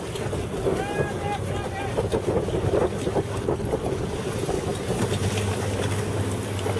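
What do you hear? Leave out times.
Wind gusting across the microphone over choppy open water, with waves splashing around the boats. A low steady hum comes and goes.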